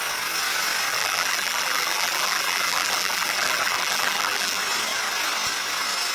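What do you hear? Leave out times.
A large field of dominoes toppling.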